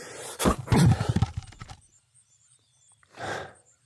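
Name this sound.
forest ambience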